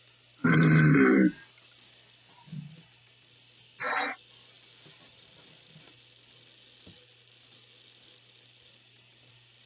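A man makes one loud throat noise lasting under a second, about half a second in, then a shorter, fainter one near the middle.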